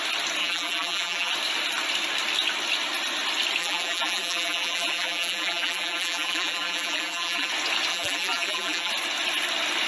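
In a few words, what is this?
frying food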